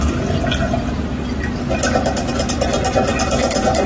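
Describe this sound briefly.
Cooled mugwort tea poured from a saucepan through a mesh strainer and funnel into a glass demijohn, trickling steadily.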